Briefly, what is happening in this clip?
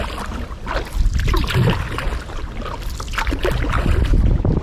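Kayak paddle splashing and water washing against the hull, with wind gusting on the microphone.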